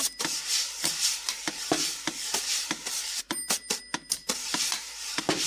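Prepared snare drum, with a cloth over the head and a plastic cup standing on it, played with drumsticks: scattered sharp taps and clicks at uneven spacing, with a hissing, scraping rub sounding between them.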